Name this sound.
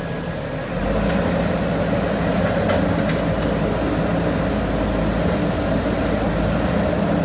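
backhoe loader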